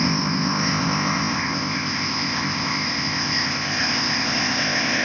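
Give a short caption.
Kubota 24 hp compact tractor's diesel engine running steadily as it drives through heavy mud, its note constant and growing slightly louder as it comes closer.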